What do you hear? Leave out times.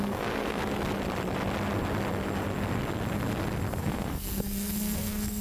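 DJI F450 quadcopter's electric motors and propellers humming steadily, heard from on board, with strong wind buffeting the microphone. The pitch of the hum shifts slightly several times as the throttle changes.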